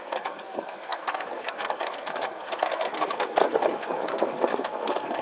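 Electric go-kart conversion driving over grass: a faint whine from the Motenergy ME0709 electric motor and quiet belt drive, under irregular rattles and clicks from the chassis jolting over the rough ground. There is no chain or sprocket noise.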